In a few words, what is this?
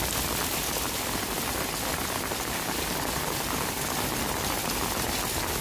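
rain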